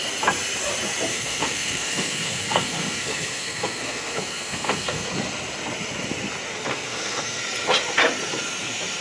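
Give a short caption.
Hunslet-built narrow-gauge saddle-tank steam locomotive Blanche hissing steam, with scattered light metallic clicks.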